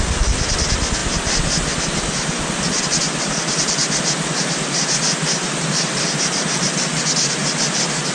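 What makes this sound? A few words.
crayon on paper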